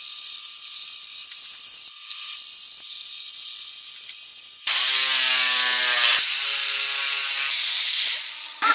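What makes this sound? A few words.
hammer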